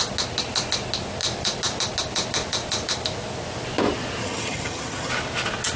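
Small plastic glitter jar shaken and tapped over a paper card to sprinkle glitter: a quick, even run of light ticks, about five or six a second, for about three seconds. A single sharper knock follows about four seconds in.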